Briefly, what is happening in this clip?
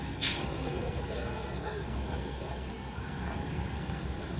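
Rear-loader garbage truck's engine running low and steady.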